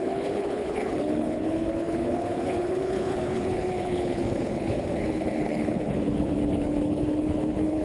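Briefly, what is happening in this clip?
Race car engine heard from the car's own roof while lapping a short oval.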